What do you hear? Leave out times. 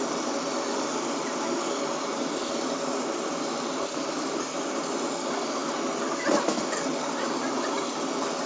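Laser cutter running as it cuts plywood: a steady machine drone from its fans and air pump.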